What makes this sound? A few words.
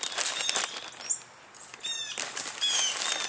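plastic bag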